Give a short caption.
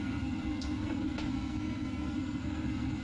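Wooden spatula and chopsticks knocking now and then against a stainless steel wok while noodles are stir-fried, over a steady low rumble. A few sharp knocks stand out.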